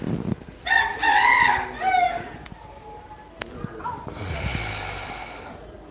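A rooster crowing once, a high call in three or four segments lasting just over a second, followed by a fainter hiss with a low rumble.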